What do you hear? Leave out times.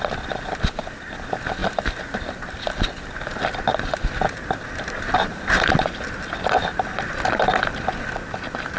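Mountain bike rolling down a dry dirt singletrack: tyres crackling over dry leaves and the bike rattling with frequent small knocks.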